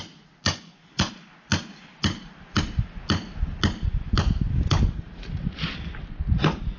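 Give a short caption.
Hammer striking a chisel into a sandstone block.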